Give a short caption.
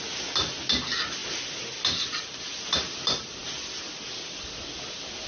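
Pork and onions sizzling in a wok over a gas wok burner, stirred with a metal spatula: sharp clanks and scrapes of the spatula against the wok.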